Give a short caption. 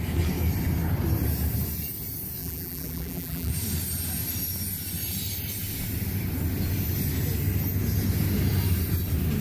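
Steady low rumble inside a moving car's cabin as it runs alongside a freight train of covered hopper cars, the road and train noise blending together.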